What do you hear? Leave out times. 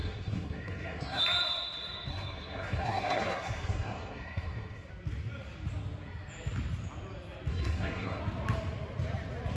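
A basketball bouncing on a hardwood gym floor during play, with sneakers squeaking now and then, all echoing in a large gym.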